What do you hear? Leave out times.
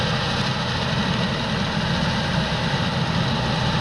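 Claas Lexion 780 combine harvester running under load while cutting wheat: a steady engine drone mixed with the whir of the header and threshing machinery.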